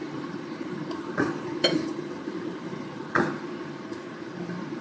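Three light knocks of a ceramic plate being handled on a kitchen counter, about a second and a half, two, and three and a half seconds in, over a steady low kitchen hum.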